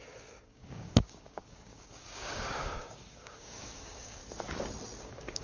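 Small spinning reel on an ice-fishing rod being cranked, its gears whirring and clicking unevenly as a hooked fish is reeled up through the hole, with a sharp click a little under a second in.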